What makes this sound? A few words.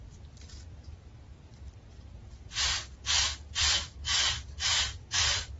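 hair brush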